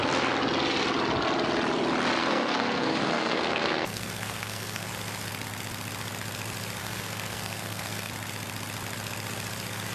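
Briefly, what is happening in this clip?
Propeller aircraft engine running steadily.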